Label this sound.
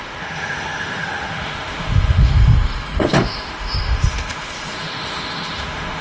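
ratchet wrench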